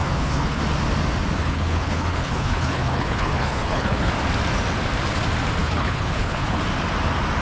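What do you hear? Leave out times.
City street traffic: vehicles passing in a continuous wash of engine and tyre noise.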